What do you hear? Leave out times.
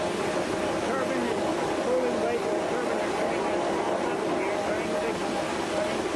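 Water turbine machinery running with a steady hum, with several voices murmuring over it.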